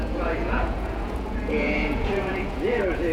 Scarborough, UK - motorcycle road racing 2012 ...
750cc+ qualifying plus some commentary ... Ian Watson Spring Cup ... Olivers Mount ... Scarborough ... open lavalier mics either side of a furry table tennis bat used as a baffle ... grey breezy day ...
15 April 2012